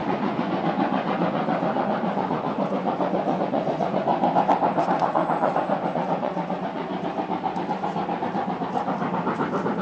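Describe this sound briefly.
Steam locomotive working a passenger train, its exhaust beats coming in a rapid, even rhythm.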